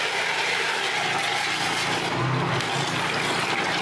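Pressure washer driving a mud sucker, a venturi attachment on the lance: a steady rush of water and air as it sucks dirty water, silt and small stones up out of a bucket, with a low steady hum underneath.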